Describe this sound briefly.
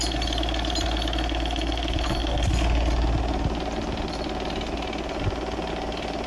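A steady mechanical hum from a running motor.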